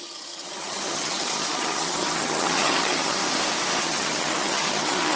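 Spray foam gun firing a test shot of two-part (A and B side) polyurethane foam: a loud, steady spray hiss that starts about a second in and stops after about five seconds.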